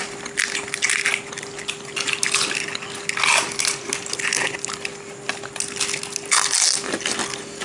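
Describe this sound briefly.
Several people crunching and biting into crisp, hollow fried pani puri shells dipped in spiced water, eating fast. The crunches come irregularly, one after another, over a faint steady hum.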